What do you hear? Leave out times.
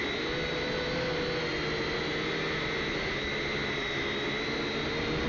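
Small drone's electric motors and propellers whining loudly, heard through the drone's own onboard microphone.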